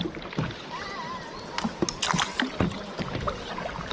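Paddles dipping and splashing in lake water around stand-up paddleboards and kayaks, with irregular small splashes, drips and light knocks.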